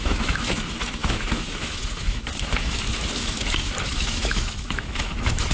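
Mountain bike riding down a rough trail: tyres clattering over rocks and roots, with chain and frame rattling in many short irregular knocks, over a steady rumble of wind on the camera's microphone.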